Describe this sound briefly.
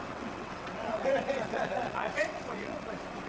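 Indistinct talk among a group of people.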